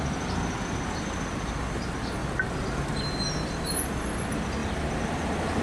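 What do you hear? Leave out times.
Downtown street traffic: motor vehicles passing with engines running over a steady road rumble.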